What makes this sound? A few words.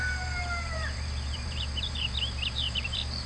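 rooster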